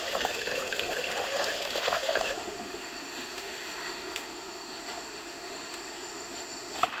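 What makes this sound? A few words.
water pump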